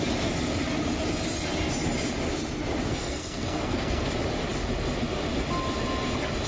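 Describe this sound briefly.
Loaded freight train passing close by.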